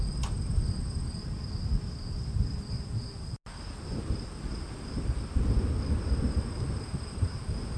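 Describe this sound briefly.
Steady high-pitched insect trill over a low rumbling background noise.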